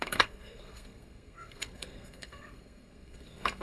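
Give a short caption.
Small metal jig parts being handled on a workbench: scattered light clinks and sharp taps of aluminium pieces and bolts.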